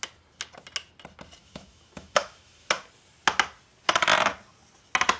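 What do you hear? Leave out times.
Hand screwdriver turning a small screw through an aluminium light-strip channel into a wooden bed rail, with light scraping and clicking.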